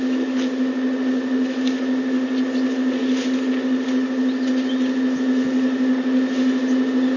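Safari vehicle's engine idling, a steady hum at one unchanging pitch, with a few faint clicks over it.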